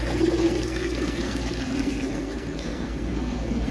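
Running water trickling steadily over a low, steady hum.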